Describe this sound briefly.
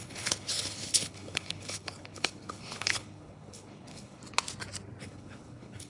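A paper plane being folded and creased by hand: quiet, irregular rustles, crinkles and short crackles of paper as the folds are worked and pressed.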